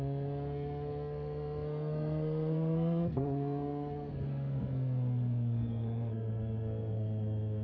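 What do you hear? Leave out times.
BMW K1300R's inline-four engine breathing through an AC Schnitzer aftermarket exhaust while riding.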